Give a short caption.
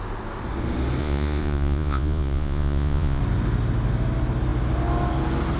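Several cars accelerating hard away one after another, among them a BMW Z4 roadster, a BMW 3 Series Touring and an Audi TT. Their engines rev up with rising pitch, drop at each gear change and climb again.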